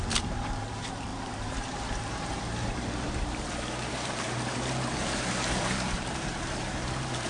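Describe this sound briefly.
Outboard motor idling with a steady low hum, with wind on the microphone.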